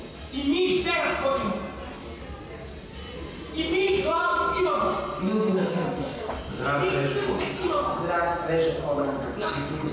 an insert from the acoustic playing (june 2011) with a croatian avangarde text from the early 30-ties( futurism, dada); context: an exibition of anti-regime artists on former tito's boat galeb; loudspeakers at the bottom of the engine room, listeners standing on (or crossing)a bridge high above
Rijeka, Croatia